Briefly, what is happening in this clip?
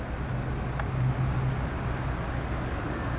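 Street ambience with a tram approaching on street track.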